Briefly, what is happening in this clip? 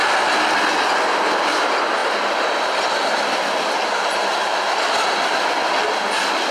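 Freight cars, tank cars among them, rolling past on the rails with a steady, loud rolling noise of steel wheels on track.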